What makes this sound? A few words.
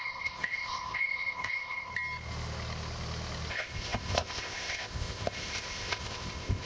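train bell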